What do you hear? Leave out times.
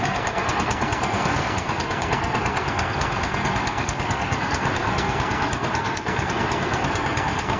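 Diesel engine of a concrete mixer running steadily with a fast, even knocking beat.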